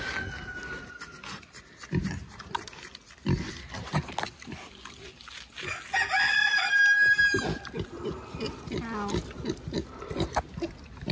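Pigs grunting and chewing as they take treats from a hand, with scattered short grunts and clicks. About five and a half seconds in comes one loud, high, drawn-out call lasting about a second and a half.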